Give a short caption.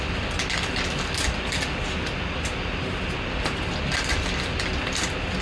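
2020 Panini Chronicles basketball cards being handled and flipped through by hand: scattered light clicks and snaps of card stock, over a low steady background hum.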